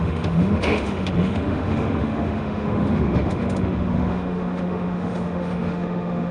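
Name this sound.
car engine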